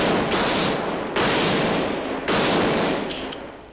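Three pistol shots about a second apart, each loud and ringing on before the next, fading away near the end.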